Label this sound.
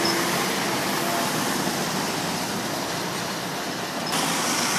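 street traffic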